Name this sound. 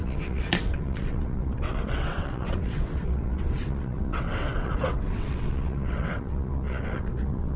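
marker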